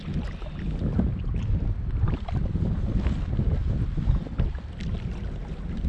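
Wind buffeting the microphone in a gusty low rumble, over water lapping with small scattered splashes around the boat.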